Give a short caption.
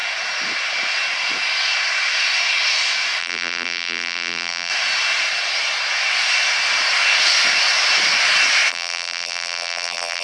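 Boeing 747-400 taxiing past, its jet engines giving a steady roar with high whistling tones that grows slightly louder.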